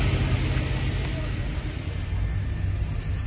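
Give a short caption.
A steady low engine rumble under the hiss of water spraying from fire hoses onto a burning building.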